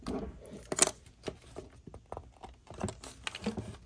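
Plastic pry pick clicking and scraping against the metal and plastic casing of a Conner CP2045 2.5-inch hard drive as it is pried apart: irregular small clicks, the sharpest about a second in.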